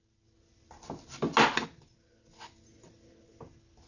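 Chef's knife slicing through a yellow squash and knocking on a cutting board: a few sharp knocks about one and a half seconds in, then a couple of faint ticks.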